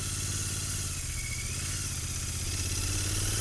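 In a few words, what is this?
motorcycle engine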